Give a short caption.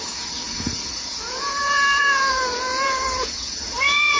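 A cat meowing.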